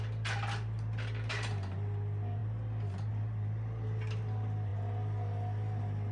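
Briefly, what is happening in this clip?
Avant compact loader's engine running steadily.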